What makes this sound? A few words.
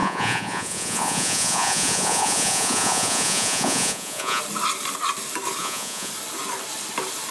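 frying food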